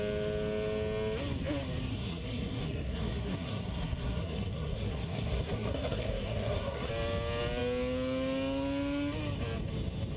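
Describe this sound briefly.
1975 Yamaha RD350's two-stroke parallel-twin engine under way on the road. Its note rises and falls with the throttle and breaks off and picks up again several times.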